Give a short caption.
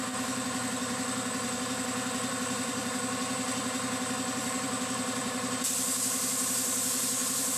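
Gravity-feed paint spray gun hissing in two long bursts.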